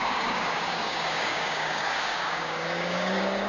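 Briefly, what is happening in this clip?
BMW 4 Series Gran Coupé driving past at speed: engine and tyre noise swell to a peak.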